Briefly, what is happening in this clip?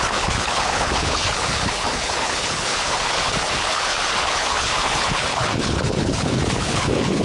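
Wind buffeting the microphone over a steady hiss of skis sliding on packed snow.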